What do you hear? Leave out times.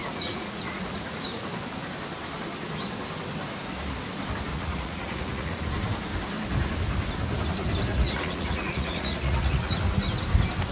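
Birds singing with many short chirps over a quiet rural background. A distant steam train approaches.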